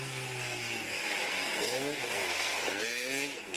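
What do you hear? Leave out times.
Rally car engines revving hard and falling away again and again through gear changes as the cars pass one after another. The sound changes abruptly a few times, and one stretch carries a deep rumble.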